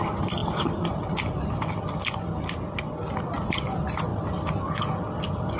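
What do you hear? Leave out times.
Close-miked chewing of fish curry and rice eaten by hand, with frequent short wet mouth clicks and lip smacks.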